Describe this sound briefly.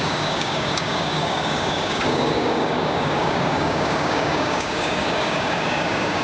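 LZ-1500L open dual-shaft mixer running under test: a steady mechanical noise from its electric motors driving the anchor agitator and high-speed dispersers. A few light clicks sound over it.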